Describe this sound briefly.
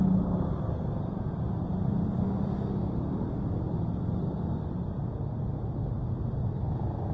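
Street traffic.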